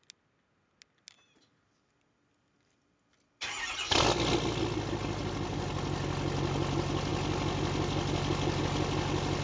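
Ford F-250 Super Duty diesel engine remote-started, heard at its dual exhaust tips: a few faint clicks, then a little past three seconds in it cranks, catches with a loud burst and settles into a steady idle.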